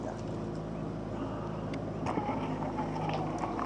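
Electric trolling motor running, a steady hum of several low tones. A little past halfway there is a click and its tone shifts slightly.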